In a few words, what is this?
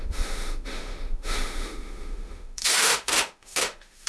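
breathing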